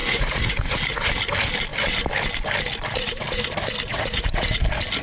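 Water from a hand pump gushing in a thick stream into a plastic bucket and splashing, with repeated knocks through it.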